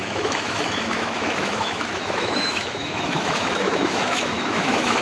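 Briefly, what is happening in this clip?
Floodwater rushing and churning across a submerged road, a steady broad wash of running water.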